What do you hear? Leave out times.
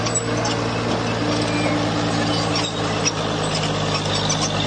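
Heavy diesel construction machinery running steadily under load: a constant low engine drone with scattered knocks and noisy scraping on top.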